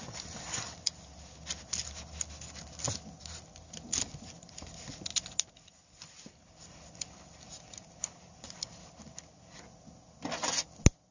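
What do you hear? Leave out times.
Small metal clicks and jingling of a keychain's split ring, chain and lobster clasp being worked onto a small toy car.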